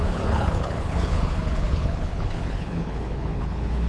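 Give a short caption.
A scooter on the move, heard from the rider's camera: steady, heavy wind rumble on the microphone over the running of the scooter's small engine and its tyres on brick paving.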